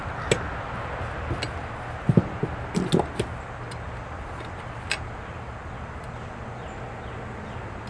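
Small steel parts of a Martini-Henry rifle's action clicking and clinking against each other as they are fitted by hand: scattered light clicks, with a quick run of clinks around two and a half seconds in.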